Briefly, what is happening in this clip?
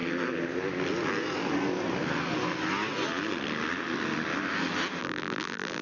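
Racing engines revving hard during a race, several at once, their pitch rising and falling as they accelerate and ease off.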